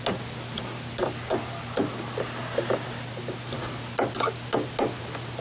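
Allen key clicking against a chainsaw-mount clamp as the clamp is tightened by hand: a string of sharp, irregularly spaced clicks.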